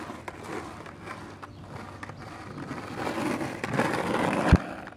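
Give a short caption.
Skateboard on pavement: wheels rolling and scraping, with clacks from the board and uneven bursts of rolling noise.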